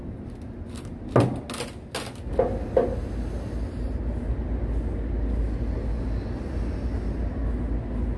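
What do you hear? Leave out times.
Long steel pry bar prising old wooden stair treads off their frame.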